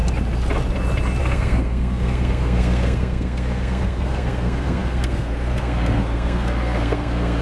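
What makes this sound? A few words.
car engine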